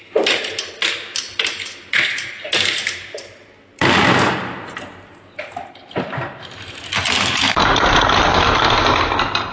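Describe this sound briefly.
Marbles and a toy car clattering down a wooden HABA marble run: a couple of wooden knocks early on.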